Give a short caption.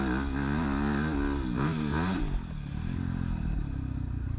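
Motocross dirt bike engine close up, revving up and dropping off again and again as the rider accelerates out of turns and shuts off into them, with a few sharp knocks and clatter from the bike over the rough track.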